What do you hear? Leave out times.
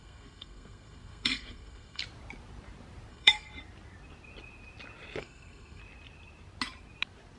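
Metal spoon clinking against ceramic bowls while eating, five sharp clinks spread out.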